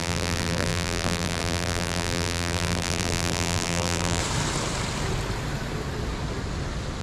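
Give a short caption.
Steady wash of ambient noise in a large railway station.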